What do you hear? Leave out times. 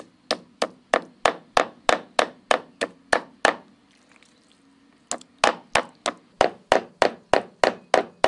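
Large kitchen knife chopping raw pork on a thick round wooden chopping block, mincing it by hand.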